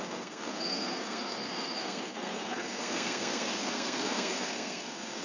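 Coaches of a departing passenger train rolling steadily over the rails, with a thin, high wheel squeal about half a second in that lasts roughly a second and a half.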